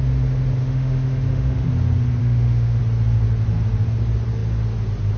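Steady low drone of a car engine running, heard from inside the cabin, with road noise underneath.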